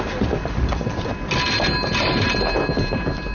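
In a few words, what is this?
telephone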